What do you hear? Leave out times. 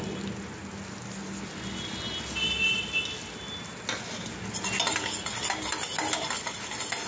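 Honey-garlic sauce sizzling and bubbling in a stainless steel pan while a metal spatula stirs it, scraping and clicking against the pan.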